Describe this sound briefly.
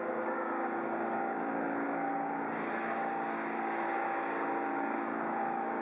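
R46 subway train standing at an underground station platform, its onboard equipment giving a steady hum with several held tones that switch on and off.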